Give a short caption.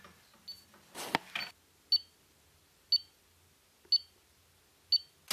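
A few light ticks and a knock as the table-saw fence and setting block are handled.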